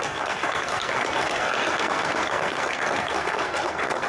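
Audience applauding, many hands clapping at once in a dense, irregular patter.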